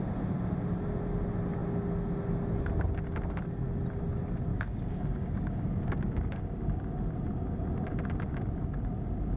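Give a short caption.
Cabin noise inside an Airbus A320 airliner landing and slowing on the runway: a steady rumble of engines and rushing air.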